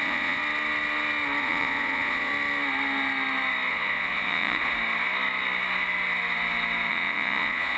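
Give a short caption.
Triumph Daytona 675's three-cylinder engine running hard on track, its pitch rising and falling through gear changes.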